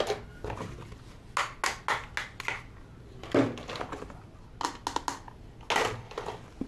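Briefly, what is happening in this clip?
Unboxing sounds: hard plastic toy accessories clicking and tapping as they are handled and set down.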